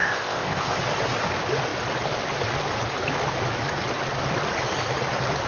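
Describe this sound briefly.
Flowing water rushing steadily, a continuous even noise with no breaks or changes.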